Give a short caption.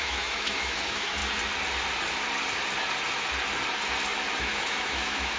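Shower water running steadily onto a tiled floor, a constant spray hiss.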